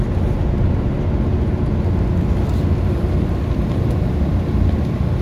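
Steady low rumble of city background noise, the hum of distant traffic, with a few faint ticks partway through.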